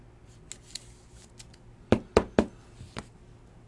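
Trading cards and a rigid clear plastic toploader handled by hand: a few faint ticks, then four sharp clicks and taps in quick succession a little past halfway.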